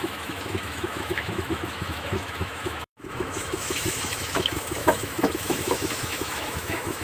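Melted butter sizzling and crackling on a hot flat tawa as mayonnaise is stirred into it with a spatula. The sizzle cuts out briefly about three seconds in.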